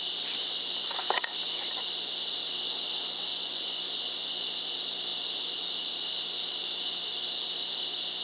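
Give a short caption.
Steady, high-pitched chorus of night insects in a field.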